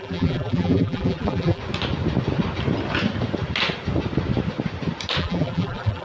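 A fan running steadily with its air buffeting the microphone in uneven low thumps, and a few sharp light clicks, about four, from a phone being handled and worked on with a small screwdriver.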